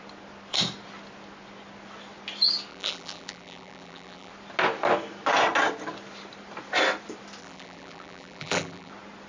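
A sharp snap about half a second in, like a spring-loaded desoldering pump firing, then a string of clicks and knocks as the pump and other hand tools are handled and set down on the workbench.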